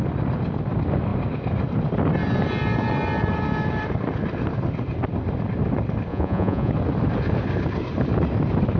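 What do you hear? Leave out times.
Indian Railways passenger train running at speed, a loud steady rumble of wheels and coach heard from an open doorway, with occasional clicks of the wheels over rail joints.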